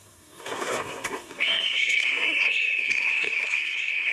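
A rushing whoosh, then a loud, long, high whistling tone that slowly falls in pitch, with a few light clicks.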